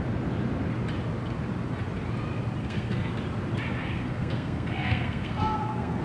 Bolton Hill, Baltimore, MD, USA - football game in park
recorded at far corner of park where a football game and children on the playground could be heard.